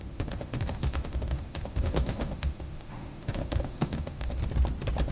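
Computer keyboard typing: quick, uneven runs of keystrokes.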